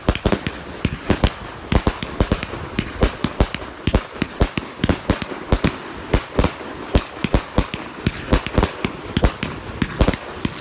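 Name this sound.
firework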